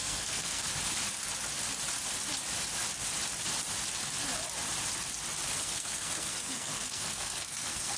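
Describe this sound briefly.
Hailstorm: hail and heavy rain pelting paving and garden ground. A loud, steady hiss made of countless tiny impacts.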